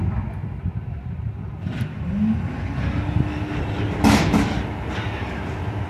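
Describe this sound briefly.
Garbage truck's engine running with a steady low rumble.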